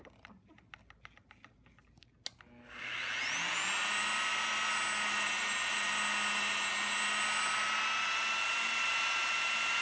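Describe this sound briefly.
A few light clicks and taps.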